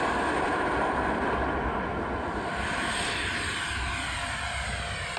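Arrows RC MiG-29 twin electric-ducted-fan jet at full power on its takeoff run: a high fan whine over rushing air, loudest at first and fading steadily as the jet lifts off and climbs away.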